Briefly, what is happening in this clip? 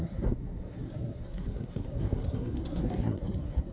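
Wind buffeting a helmet-mounted action camera's microphone while a mountain bike rolls fast down a gravel trail, its tyres crunching over the loose surface.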